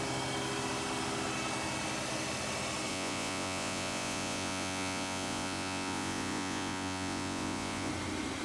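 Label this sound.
car engine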